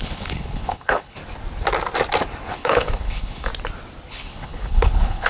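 Handling noise from a hard plastic jigsaw carrying case: a paper instruction sheet rustling, then the saw lifting out of its moulded plastic tray with scattered clicks and knocks, and a low rumble near the end.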